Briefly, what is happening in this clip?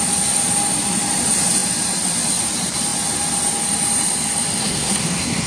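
Steady jet-turbine whine and rush of aircraft on the apron, with several high steady tones held throughout and small swells in loudness.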